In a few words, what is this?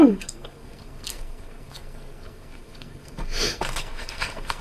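voice, chewing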